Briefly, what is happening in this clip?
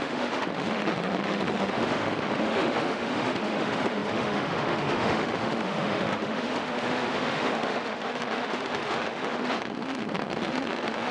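Wind rushing over the microphone on a moving motorcycle, with the engine's hum faintly underneath.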